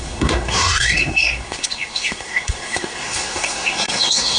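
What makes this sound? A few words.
birds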